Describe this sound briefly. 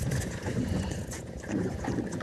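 Water splashing as a hooked king fish thrashes at the surface and is hauled up out of the sea beside a fibreglass boat, with scattered knocks.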